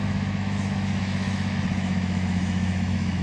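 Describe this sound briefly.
John Deere 8520 tractor's six-cylinder diesel engine running under load while pulling a five-furrow reversible plough.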